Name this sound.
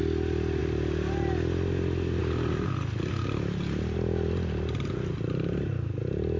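dirt bike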